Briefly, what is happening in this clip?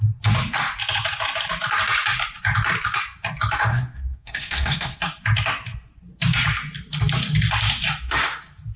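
Computer keyboard being typed on in quick runs of key clicks, with short pauses between runs.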